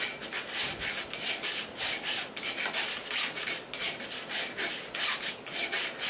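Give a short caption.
Hand file rasping across a steel stepper motor shaft in quick, even strokes, filing a flat onto the shaft so that a pulley's set screw has something to bite into.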